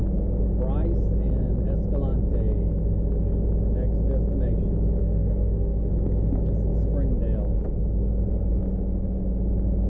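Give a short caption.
Class C motorhome's engine and road rumble heard from inside the cab while driving along the highway.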